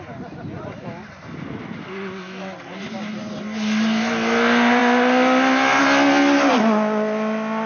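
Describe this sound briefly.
Three rally cars, a Škoda Fabia, a BMW E36 3 Series and a Peugeot 106, pass one after another at full throttle.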